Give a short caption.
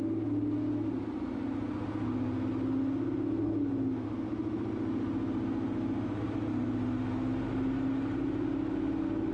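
Car engine idling steadily just after starting, left running to warm up before dyno pulls.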